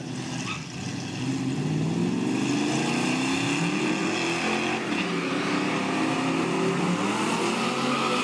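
A V8 drag car doing a burnout: the engine is held at high revs, rising and falling several times, over the hiss of spinning rear tyres. The tyre hiss stops sharply near the end.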